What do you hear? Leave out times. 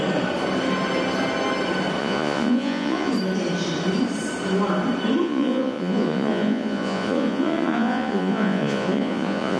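Vande Bharat Express electric multiple-unit train rolling along the platform as it arrives: continuous rolling noise with a steady electric hum, and voices in the background.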